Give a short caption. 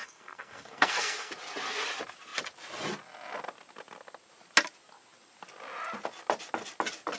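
Rummaging through a wooden trapping box of steel traps and hardware.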